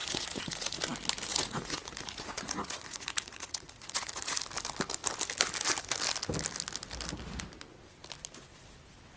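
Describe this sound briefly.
A small dog biting and chewing at a stiff plastic package, crinkling and crackling the plastic in irregular bursts.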